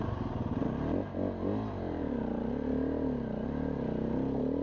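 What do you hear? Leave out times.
Dirt bike engine idling steadily.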